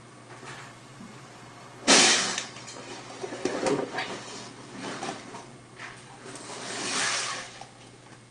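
Handling of a glue bottle and mixing bowl: scattered small clicks, one sharp clatter about two seconds in, and a hiss that swells and fades near the end.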